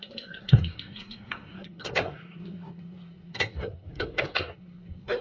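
Ratchet wrench clicking in quick, even strokes, about six a second, which stop about half a second in. Then comes a thump, followed by scattered metal knocks and clinks of hand tools as the motorcycle engine is fitted back into the frame.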